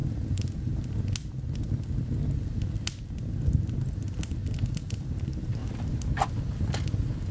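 A steady low rumble with scattered sharp crackles and ticks, the kind of bed heard from rain or a crackling fire.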